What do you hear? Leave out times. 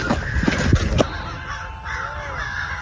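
Crows cawing over and over in the distance, many short calls throughout.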